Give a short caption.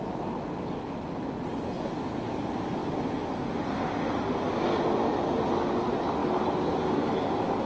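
Steady rumbling noise of a bicycle ride along a paved bike lane: wind on the camera's microphone and tyre noise on the paving, with street traffic alongside.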